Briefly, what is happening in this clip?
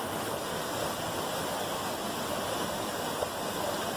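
A small creek waterfall, with white water rushing steadily over and between boulders into a pool.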